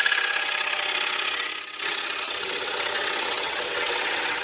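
Axminster AP535SS 21-inch scroll saw running and cutting through a small block of wood, the blade stroking up and down in a fast, even buzz. The sound dips briefly about two seconds in.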